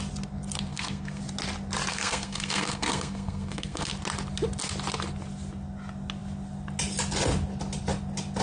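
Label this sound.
food packet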